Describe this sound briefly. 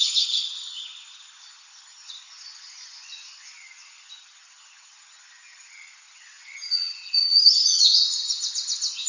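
Birds chirping and trilling faintly in several short bursts, with quieter stretches between.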